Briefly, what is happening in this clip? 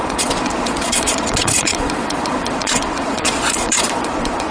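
Vintage French brass cage clock movement ticking steadily, with louder, irregular sharp metallic clinks and knocks from the brass case and parts being handled and set down.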